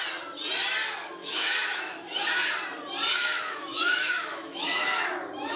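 A group of children calling out together in unison, a rising-and-falling vocal call repeated about once a second.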